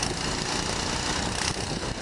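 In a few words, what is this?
go-kart engine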